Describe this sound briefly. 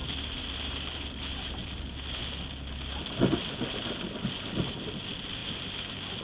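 Heavy storm rain pounding on a car's windshield and roof, heard from inside the car, with a low steady engine hum underneath.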